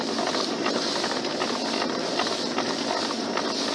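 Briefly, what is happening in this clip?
Human-powered pedal boat's drive running as it is pedalled.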